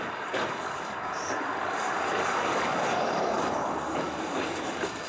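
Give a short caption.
Freight cars, a tank car and a covered hopper, rolling slowly over yard track, with irregular clacks from the wheels over rail joints and switches.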